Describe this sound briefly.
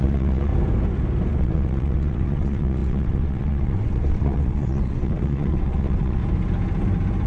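Motor vehicle driving: a steady drone of engine and road noise, heaviest in the low end, with a faint steady whine above it.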